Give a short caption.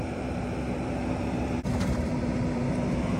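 Kubota SVL95 compact track loader's diesel engine running steadily under load while its lift arms hold and lower a car, with a constant low hum.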